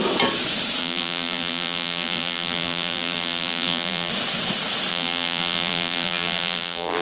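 Food sizzling steadily in hot fat in a cooking pan, with a few light clicks of a utensil; the sizzle cuts off suddenly near the end.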